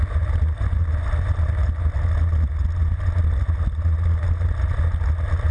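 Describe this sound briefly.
Steady wind noise buffeting the microphone of a camera on a road bike descending at high speed, heaviest as a deep rumble with a rushing hiss above it.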